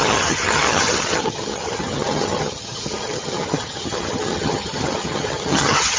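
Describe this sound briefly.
Oxy-fuel cutting torch hissing steadily while it heats the old pulley's hub on the shaft.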